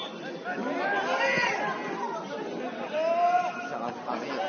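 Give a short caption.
Indistinct shouts and chatter of players and spectators at a football match.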